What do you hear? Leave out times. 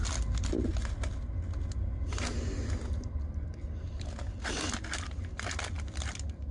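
A strip of small clear plastic bags of diamond painting drills crinkling as it is handled, in irregular bursts over a steady low hum.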